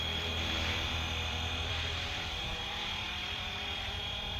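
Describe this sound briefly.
FlyWing FW450L V3 electric RC helicopter in flight: its motor and rotor make a steady high whine over a lower buzz.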